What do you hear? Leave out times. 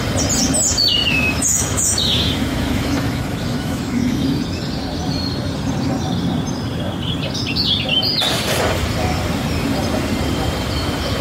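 Birds chirping now and then over a low, steady background rumble.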